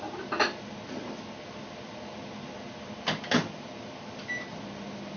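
Microwave oven being used to reheat food: a click and a clatter at the door, then the door shut with two sharp clacks about three seconds in. A single short keypad beep follows, and the oven starts running with a steady low hum near the end.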